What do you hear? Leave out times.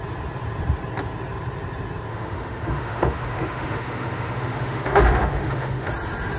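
Rear-loading garbage truck's diesel engine running while a wheeled trash cart is emptied into its hopper.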